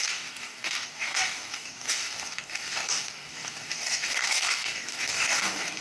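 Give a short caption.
Plastic bubble wrap crinkling and crackling as it is handled, cut with scissors and pulled off a box.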